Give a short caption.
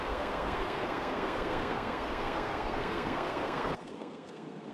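Creek water running over rocks in a shallow riffle: a steady, even rush.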